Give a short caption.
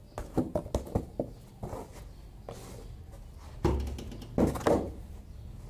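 Irregular dull thumps and knocks from bare feet kicking and stamping.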